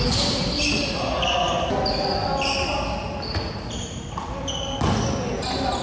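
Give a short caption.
A basketball bouncing on a hard court in irregular sharp thuds as it is dribbled and shot during play, with players calling out to one another over it.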